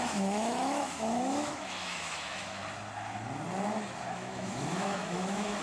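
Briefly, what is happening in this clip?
Cars drifting, a BMW E30 among them: engines revving up and down over and over, with tyres squealing and skidding on the asphalt.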